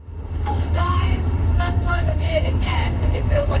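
Steady low road and engine rumble inside a moving van's cabin, fading up at the start, under a woman talking.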